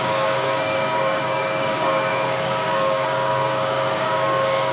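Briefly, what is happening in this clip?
Powermatic table saw running steadily with a constant whine.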